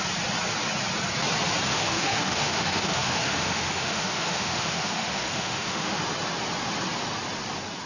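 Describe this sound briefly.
Large waterfall pouring steadily, heavy with rain-swollen flow: a dense, even rush of falling water.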